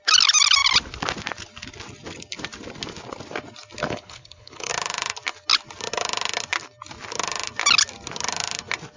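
Bar clamps and wooden jig pieces being handled and released on a table-saw sled: clicks, knocks and clatter of metal and wood, a short squeal about half a second in, and two stretches of fast rasping, one around the middle and one near the end.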